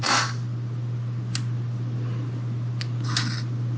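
Humira autoinjector pen firing: a sharp spring-loaded click about a quarter second in as the injection starts. Faint ticks and a brief soft rush of noise follow near the end.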